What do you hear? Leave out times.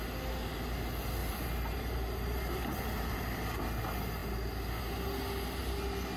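Heavy diesel earthmoving machinery running steadily, with a vehicle reversing alarm beeping.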